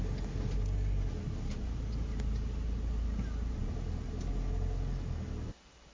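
A car driving, heard from inside the cabin: a steady low rumble of engine and road noise. It cuts off abruptly near the end.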